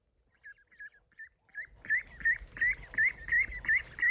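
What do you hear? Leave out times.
A flock of young Saxony and Muscovy ducks calling with short, high peeps.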